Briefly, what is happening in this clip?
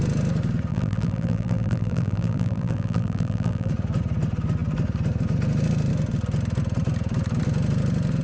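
1994 Yezdi Roadking's 250 cc two-stroke single-cylinder engine running as the motorcycle is ridden.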